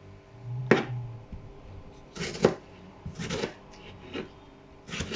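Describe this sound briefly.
Kitchen knife cutting tomatoes on a plastic cutting board.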